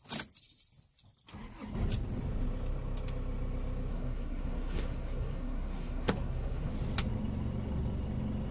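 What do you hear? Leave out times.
Keys jangling.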